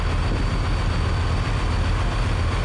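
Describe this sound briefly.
A boat's engine running steadily at sea, a constant low drone with a thin, steady high whine above it.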